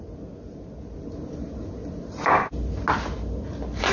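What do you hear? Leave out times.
Kitchen knife chopping on a wooden cutting board, slicing bottle gourd.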